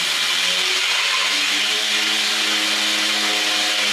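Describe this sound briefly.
Air-powered DA (dual-action) sander with a 36-grit disc running against a fiberglass door top: a loud hiss with a steady whine.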